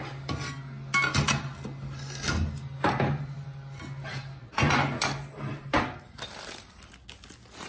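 Steel plates and frame of a bandsaw table being handled and set down on a steel workbench, clanking and ringing several times. A steady low hum runs under the first half and fades about four and a half seconds in.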